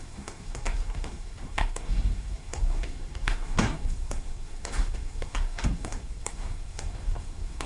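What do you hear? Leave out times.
Irregular clicks of a computer mouse and keyboard, over a steady low hum.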